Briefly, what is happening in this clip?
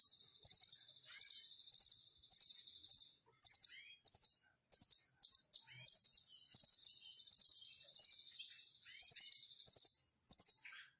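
Caged nuthatch ('rambatan doraemon') singing loudly and continuously.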